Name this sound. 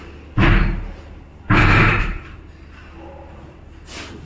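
thud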